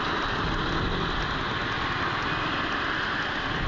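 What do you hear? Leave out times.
Yamaha R15 V3 motorcycle riding along a road.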